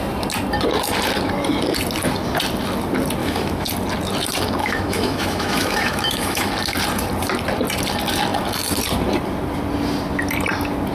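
Close-miked eating noises at a table: irregular small clicks, taps and wet mouth sounds from chewing syrupy rasgulla and pantua sweets and from cutlery against plates.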